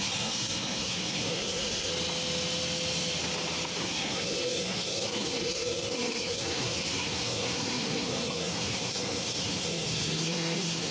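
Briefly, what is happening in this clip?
Volvo EC460C demolition excavator working, its diesel engine and hydraulics running steadily under load, with a steady whine over the engine noise.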